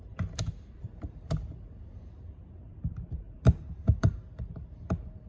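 About ten sharp, irregular clicks and knocks from a screwdriver and metal parts against a Honda GX120 recoil starter as its centre screw is tightened down. The loudest knocks come close together a little before the middle.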